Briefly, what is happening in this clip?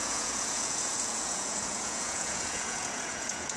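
Steady hum of road traffic, with a few light clicks.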